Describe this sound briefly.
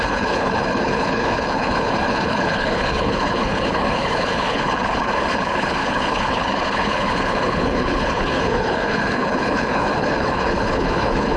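MH-65 Dolphin helicopter in flight, heard from inside the cabin: a steady engine and gearbox whine of several fixed tones over a broad rushing noise, holding constant with no change in pitch.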